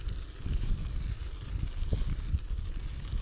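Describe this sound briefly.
Wind buffeting the camera microphone over the rattle and tyre noise of a mountain bike descending fast on rough, patched pavement, with irregular knocks from bumps.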